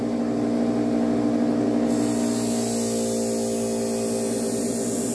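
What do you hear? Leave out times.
Electric motor spinning MDF stropping wheels with a steady hum, while the edge of a Cold Steel OSS fixed-blade knife is drawn across the wheel in honing passes: a hissing scrape in three stretches, the first two short and the last one long.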